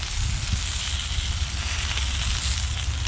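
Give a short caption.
Chicken and peppers sizzling in a hot skillet just off the fire, a steady hiss over a constant low rumble, with a few faint clicks.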